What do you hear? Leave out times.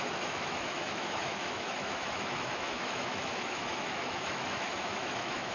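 Muddy floodwater rushing in a fast torrent: a loud, steady rushing noise.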